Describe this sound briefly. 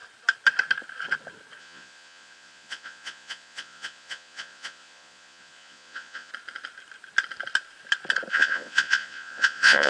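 Paintball markers firing in quick strings of shots, with short pauses between volleys and a steady high tone behind them.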